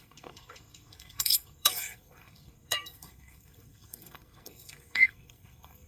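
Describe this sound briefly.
Metal spoon and fork clinking and scraping against a bowl as a noodle salad is mixed and scooped.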